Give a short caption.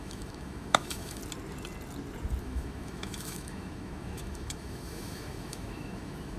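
A plate clinking against a stone mortar as fried chillies, shallots, tomatoes and anchovies are tipped from it.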